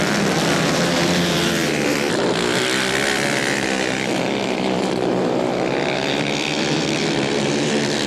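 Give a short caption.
Several 150 cc racing kart engines running hard on a dirt track, their pitch rising and falling over and over as the karts lift off and accelerate again through the bends.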